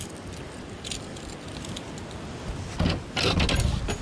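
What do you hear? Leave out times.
Scattered knocks, clatter and thumps on a bass boat's deck as a just-caught largemouth bass is handled and unhooked.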